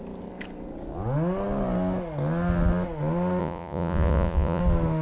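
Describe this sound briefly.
Makita top-handle chainsaw revved in short trigger pulses.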